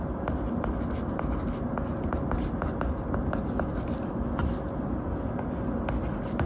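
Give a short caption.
Plastic tip of an Apple Pencil-dupe stylus tapping and ticking on a tablet's glass screen while writing notes.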